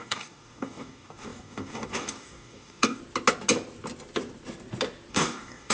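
Irregular small clicks and metallic clinks of screws being taken out of a TEAC 4010S reel-to-reel deck's cover panel and the panel being handled, with two louder clatters near the end.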